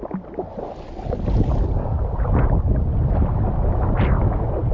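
Choppy lake water slapping and splashing at the bow of a paddled boat, with wind buffeting the microphone as a loud low rumble from about a second in.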